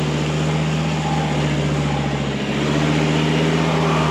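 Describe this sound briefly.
Four-wheel-drive vehicle's engine running as it drives.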